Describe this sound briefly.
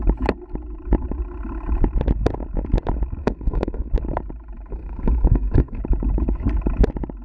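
Mountain bike ridden fast down a rough dirt singletrack: dense, irregular rattling and knocking of the bike and camera mount over roots and rocks, over a steady low rumble of wind on the action camera's microphone.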